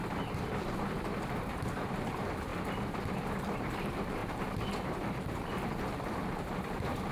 憲明國小, Sanxing Township - Rainy Day
Rainy Day, Thunderstorm, Small village, Traffic Sound, Play basketball, Birdsong, At the roadside
Sony PCM D50+ Soundman OKM II
Yilan County, Taiwan